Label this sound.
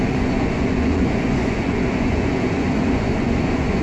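metro train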